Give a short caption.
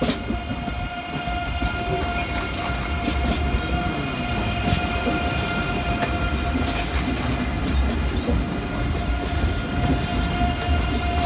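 Deutsche Bahn ICE 3 (class 406) high-speed electric train rolling slowly past: a loud rumble of wheels on rail with steady high whining tones and scattered sharp clicks.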